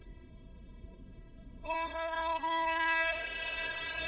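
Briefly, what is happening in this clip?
Triple-tone horn of an approaching WAP-7 electric locomotive sounding one long, steady blast.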